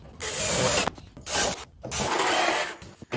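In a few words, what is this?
power drill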